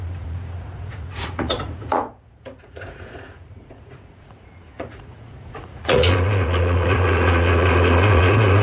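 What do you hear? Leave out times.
A few light clicks and taps.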